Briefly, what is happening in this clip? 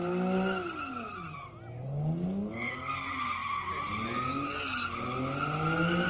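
Cars doing donuts: engines revving up and down in repeated waves while the rear tires squeal and skid continuously on the asphalt.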